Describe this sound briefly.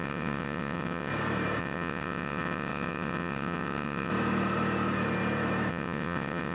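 Side-by-side UTV engine running at a steady, even pitch while the machine is driven along a trail.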